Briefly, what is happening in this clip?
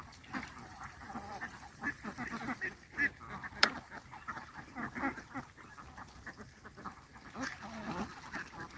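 A large flock of domestic ducks quacking and chattering faintly, many short overlapping calls with no pause.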